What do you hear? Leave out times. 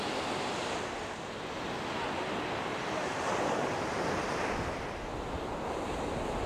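Ocean surf breaking on a beach.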